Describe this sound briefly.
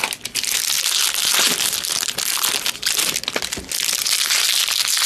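Foil wrappers of 2022 Bowman Draft Jumbo trading-card packs crinkling and tearing as pack after pack is opened by hand.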